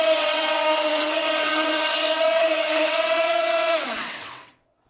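Handheld immersion blender running in cold-process soap batter (lye solution and oils), pulse-blending it toward trace. It runs at a steady whine, then is switched off about three and a half seconds in, its motor winding down with a falling pitch.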